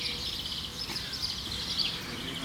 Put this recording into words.
What is the typical sound of a french rural landcape ? Immediatly, I think about a small Burgundy village. It's probably an Épinal print, but no matter. Beyond the stereotype, for me it's above all sparrows, Eurasian collared doves and if summer, a lot of Common Swifts shouting in the sky. Also, it's distant bells, old mobylettes and cycles bells. As countryside, it's often very nag, I let the 4 minutes of mower at the beginning. At the end of the recording, a boat called Adrienne is passing by on the Burgundy canal. The bridge is very small for the boat, thus craft is going extremely slowly.